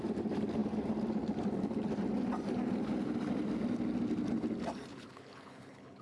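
Boat engine running steadily with a low hum, then dropping much quieter about five seconds in. A short knock near the end.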